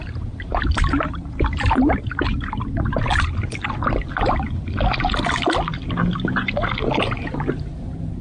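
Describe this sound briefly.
Water splashing and lapping at the side of an inflatable boat, in short irregular splashes over a low steady rumble.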